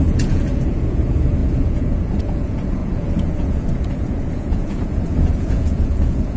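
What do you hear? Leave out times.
Hino-chassis coach bus on the move: a steady low rumble of engine and road noise, with a few brief knocks or rattles.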